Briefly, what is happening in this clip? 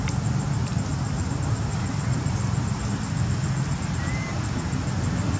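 Steady low outdoor background rumble.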